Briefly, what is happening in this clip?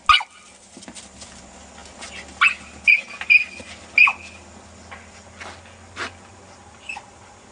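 A dog barking and yelping in quick runs of short, sharp, high calls, with short gaps between the runs.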